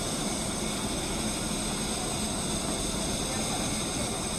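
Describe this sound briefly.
Engine lathe running with a parting tool cutting a spinning bronze workpiece under poured coolant: a steady machine whir and hiss with a high, steady whine.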